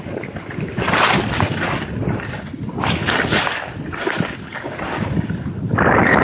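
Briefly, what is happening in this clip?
Skis sliding and scraping over snow through a run of turns, an uneven series of swishes.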